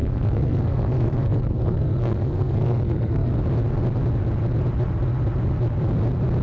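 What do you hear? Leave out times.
Steady low rumble, even and unbroken, with no calls heard.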